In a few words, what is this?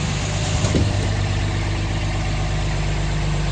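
pressure washer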